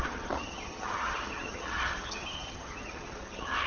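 Rainforest insects holding one steady, high-pitched buzz, with a few faint short calls behind it and a single click about half a second in.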